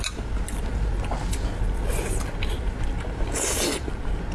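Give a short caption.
Close-miked eating: chewing and mouth sounds over braised pork belly and rice, with several louder noisy sucking bursts as glass noodles are slurped in. Chopsticks and a spoon click and scrape against a glass bowl, over a steady low hum.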